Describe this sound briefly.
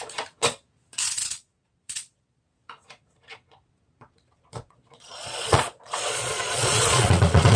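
Clicks and knocks of plastic vacuum-cleaner parts being handled and pushed into place.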